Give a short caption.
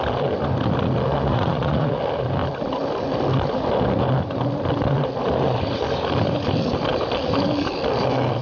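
Plarail toy train running along plastic track: the battery motor and gearbox whir steadily while the plastic wheels rattle and click over the track joints, heard close up from a camera riding on the train.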